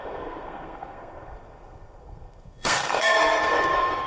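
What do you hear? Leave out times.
A single shot from a Walther PDP Pro SD pistol.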